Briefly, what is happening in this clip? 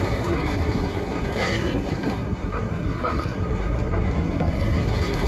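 A freight train's cars, tank cars nearest, rolling slowly through a rail yard: a steady rumble of wheels on rail with clicks over joints and a few sharp metallic clanks spread through.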